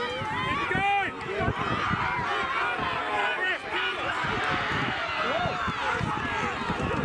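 Many voices shouting over one another: the sideline crowd yelling on a rugby maul as it drives for the line.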